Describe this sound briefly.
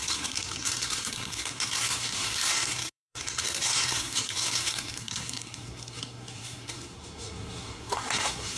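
Parchment paper crinkling and dried baking beans rattling and clicking as the paper-and-bean lining is lifted out of a blind-baked tart shell.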